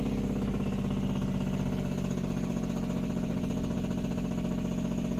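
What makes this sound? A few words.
truck engine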